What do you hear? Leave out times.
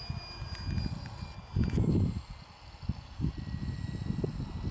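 Radio-controlled model T-28's motor and propeller whining steadily in flight.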